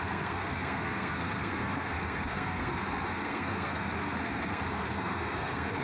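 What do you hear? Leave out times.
A shallow rocky stream rushing steadily over and between boulders, with water splashing through the gaps.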